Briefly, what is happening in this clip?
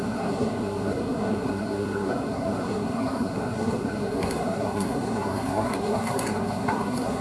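Blomberg WNF9448 front-loading washing machine tumbling a wet load during its wash: the drum motor hums steadily as the drum turns.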